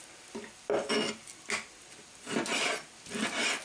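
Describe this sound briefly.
Large kitchen knife slicing raw beef into strips on a wooden cutting board.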